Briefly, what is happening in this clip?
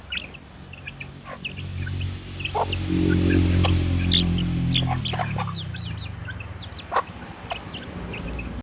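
Young chickens peeping and clucking while pecking grain off the ground.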